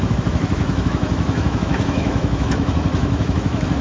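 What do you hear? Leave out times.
Small motorcycle engine running steadily with a rapid low pulsing.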